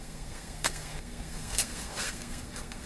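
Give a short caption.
Several sharp taps and knocks as lavash-wrapped rolls and a wooden serving board are handled and set down on a wooden table, over a low steady hum.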